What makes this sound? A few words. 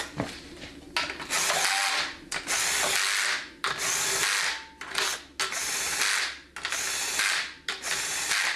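cordless drill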